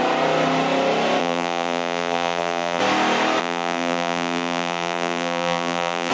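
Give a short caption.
BMW E92 M3's V8 through an Arqray exhaust, running in gear on a chassis dyno.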